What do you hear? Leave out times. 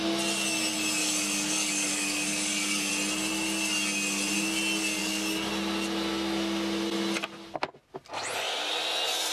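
Makita table saw running at speed and ripping a fibreboard strip: a steady motor whine under the rasp of the blade in the board.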